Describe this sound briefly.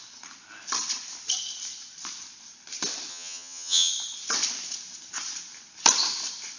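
Doubles tennis rally on a hard indoor court.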